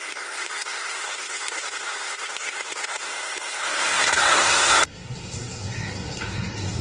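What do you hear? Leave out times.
Hammer striking a red-hot stainless steel bolt on a steel bar used as an anvil, with irregular metallic taps, some in quick runs.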